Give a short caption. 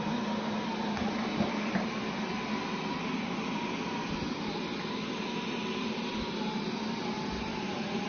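Robot vacuum cleaner running: the steady whir of its suction fan and brushes.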